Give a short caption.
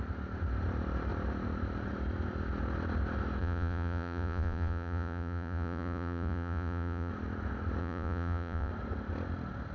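Motorcycle engine running under way, with a heavy low rumble of wind and road noise.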